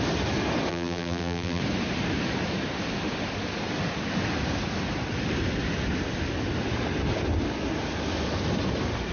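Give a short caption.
Sea waves breaking against and washing up a concrete slipway.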